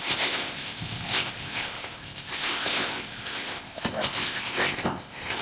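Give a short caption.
Dry leaves crunching and rustling as a long-handled garden tool is chopped and scraped into a pile of them, with several sharp strikes along the way.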